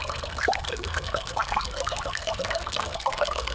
old river bed, drava, melje, maribor - small stream spring poema, through stones